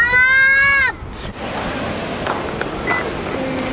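A gull gives one drawn-out call that rises slightly in pitch and falls away, ending about a second in.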